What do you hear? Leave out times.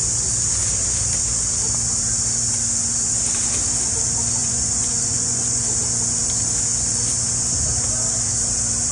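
Steady outdoor ambience: an even hiss with a constant high-pitched drone.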